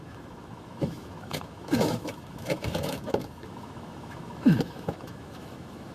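A wrench clicking and knocking against a seized oil drain plug on a car's oil pan as it is strained at without giving, several short metallic clicks scattered through, with a few short grunts of effort.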